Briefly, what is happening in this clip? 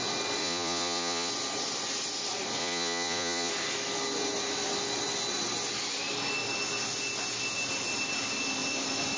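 Live-tooling milling motor of a Haas SL-30TBB CNC lathe running steadily at about 2,000 RPM: a constant whine over machine hiss.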